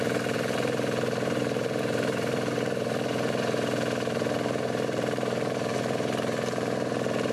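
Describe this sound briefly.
Single-cylinder diesel engine of a two-wheel hand tractor running under load with a rapid knocking beat, as it pulls its cage wheels through flooded paddy mud.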